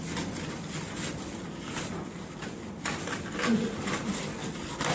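Stiff cardstock panels of a honeycomb fold card being handled and folded, with faint paper rustles in the second half and one sharp tap near the end.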